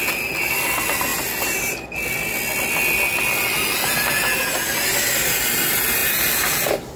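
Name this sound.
RC skid steer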